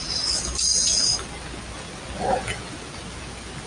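Plastic parts of a transforming robot figure being handled: a brief high squeak with a short scrape in the first second and a half, then a faint click or rub about two and a half seconds in.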